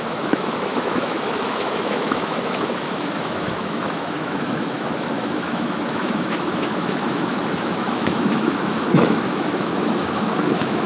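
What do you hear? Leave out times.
Rushing water of a stream and small waterfall, a steady noise throughout.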